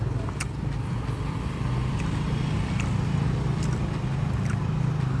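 Steady low hum of a running engine, with a few faint clicks over it.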